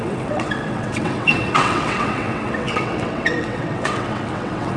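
Doubles badminton rally: rackets strike the shuttlecock in about five sharp smacks, the loudest two in quick succession around one and a half seconds in. Short squeaks of shoes on the court mat come between the hits, all in a large echoing hall.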